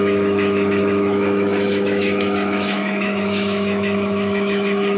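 Lawkim ductable three-speed AC fan motor running on its low speed setting, a steady electrical hum with no grinding, its shaft turning on freshly replaced bushes.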